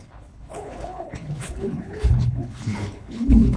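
A woman's wordless, wavering vocal sounds, animal-like and growing louder toward the end, after a brief sharp knock at the start.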